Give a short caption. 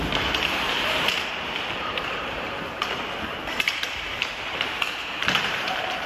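Ice hockey play: skate blades scraping across the ice, with several sharp clacks of sticks on the puck and ice.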